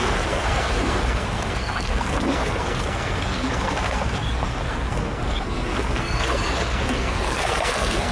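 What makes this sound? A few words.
water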